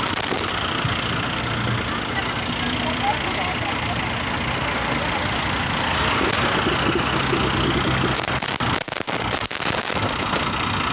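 Fire truck engine idling steadily, with faint voices in the background. A few sharp cracks come near the start, and a cluster of cracks and knocks comes about eight and a half to nine and a half seconds in.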